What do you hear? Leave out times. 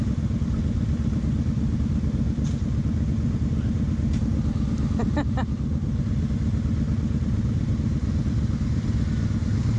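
Kawasaki KFX 700 quad's V-twin engine running steadily at low revs, close to the microphone.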